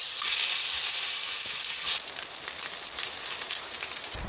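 Skewered pork neck sizzling in a hot frying pan on a gas burner. A steady hiss grows louder about half a second in, then gives way to scattered crackles and pops of fat.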